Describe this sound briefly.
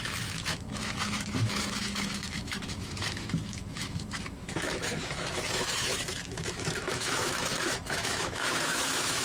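Aluminum foil being crumpled and pressed into shape by hand, a crackly crinkling made of many small clicks.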